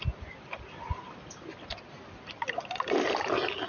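A hand mashing and mixing roti soaked in sheep's milk in a metal plate: wet squelching with small clicks, loudest for about a second near the end.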